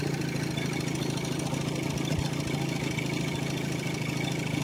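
Small boat's outboard motor idling steadily.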